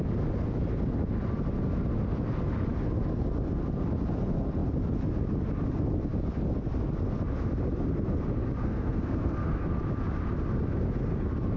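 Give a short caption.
Steady road noise from a car driving at freeway speed: tyres running on a concrete freeway, with a faint high whine above the rumble.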